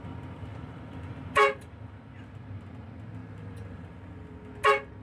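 Two short, loud horn toots about three seconds apart, over the steady low rumble of a moving bus's engine and road noise in the cab.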